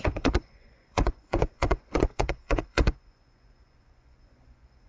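Typing on a computer keyboard: about a dozen sharp key clacks in quick, uneven succession, stopping about three seconds in.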